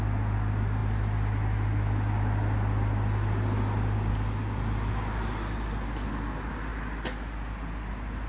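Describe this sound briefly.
Steady motor-vehicle rumble and traffic noise.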